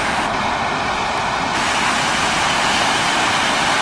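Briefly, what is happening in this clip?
Steady roar of breaking ocean surf, swelling and easing slightly.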